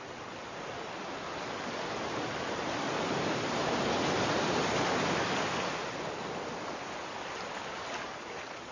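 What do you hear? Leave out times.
Sea waves breaking and washing up a sandy beach: three slow surges of surf, each swelling up and falling away again.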